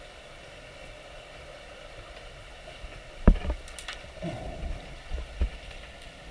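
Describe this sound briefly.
Underwater pool sound picked up from below the surface: a steady muffled low rumble with irregular knocks and short bubbling gurgles.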